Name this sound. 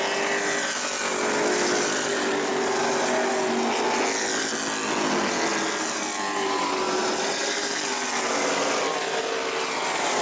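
race car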